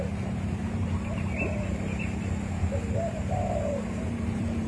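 Spotted dove (tekukur) cooing: one phrase at the start and another about three seconds in, over a steady low hum.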